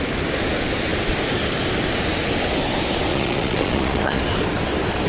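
Steady rush of water pouring through a dam spillway and over the rapids below it.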